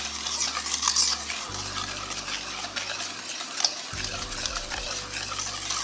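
Cake batter being stirred in a bowl with a utensil: a continuous scraping, swishing noise broken by small clinks and scrapes.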